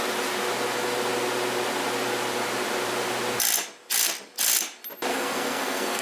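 Socket ratchet clicking in two short runs on the flywheel nut of a Minarelli two-stroke scooter engine, about three and a half seconds in, as the flywheel is fastened. A steady hum runs under it.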